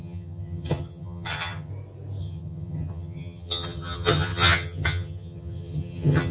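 Glass dishes and metal spoons being set out on a wooden tray: scattered light knocks and clinks, with a louder clatter of spoons and glass about three to four seconds in, over a faint low hum.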